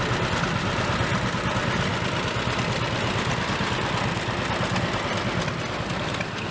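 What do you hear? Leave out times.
Antique John Deere two-cylinder tractor engine running steadily with an even pulsing beat as the tractor drives slowly past.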